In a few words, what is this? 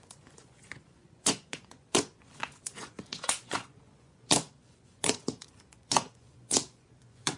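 slime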